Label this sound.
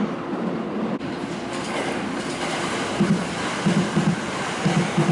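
train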